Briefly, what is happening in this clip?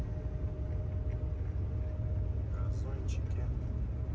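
Cab-interior sound of a Kenworth W900L heavy-haul tractor's diesel engine and drivetrain while driving: a loud, steady low rumble.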